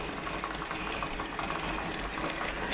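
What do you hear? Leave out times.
Electric anchor windlass paying out anchor chain: the motor runs steadily while the chain links rattle continuously over the gypsy.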